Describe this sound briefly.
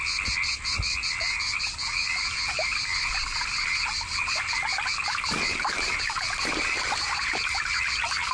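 Dense night chorus of frogs croaking, over a steady high, fast-pulsing trill.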